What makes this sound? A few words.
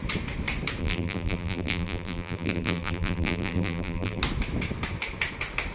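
chest percussion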